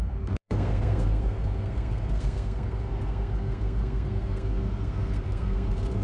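Cabin rumble of a car with a BMW N54 twin-turbo inline-six cruising at a steady speed: low engine drone mixed with road noise. The sound drops out completely for an instant just over half a second in.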